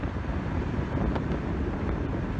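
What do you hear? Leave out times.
Wind buffeting a phone microphone held out of the window of a car moving at highway speed, a steady loud rush heaviest in the low end, with road and engine noise beneath.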